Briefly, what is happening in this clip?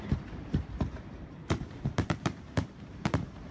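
Fireworks display.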